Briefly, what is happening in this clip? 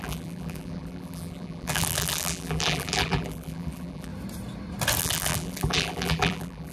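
A deck of oracle cards riffle-shuffled by hand.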